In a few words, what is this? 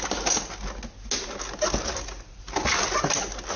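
packaging handling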